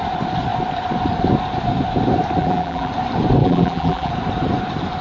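Low, uneven rumbling of wind on the microphone, swelling strongest about three and a half seconds in, over a steady high-pitched hum.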